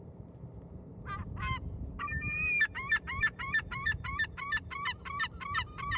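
A large bird calling loudly: two short calls, then a longer drawn-out call, then a fast run of about four calls a second.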